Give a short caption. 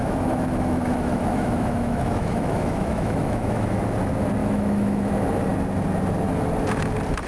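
Detroit Diesel 8V71 two-stroke V8 diesel of a 1972 Flxible New Look transit bus running steadily under way, heard from inside the bus.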